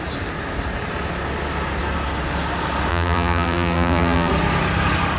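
A motor engine running with a low steady drone that grows louder about a second in and eases off near the end.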